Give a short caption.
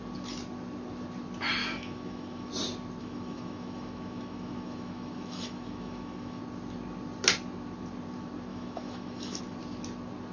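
Metal spoons and forks clinking and scraping against ceramic plates and a soup bowl while eating, in scattered irregular clicks, over a steady low hum.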